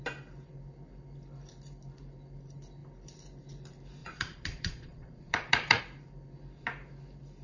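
Kitchen knife slicing a hot red chili pepper on a plastic cutting board: scattered taps of the blade on the board, with a quick run of several sharper taps about five and a half seconds in.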